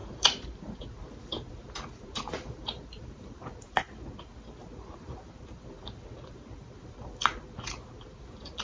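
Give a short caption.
Close-up mouth sounds of a person eating sauce-coated seafood: biting and chewing, with sharp clicks now and then.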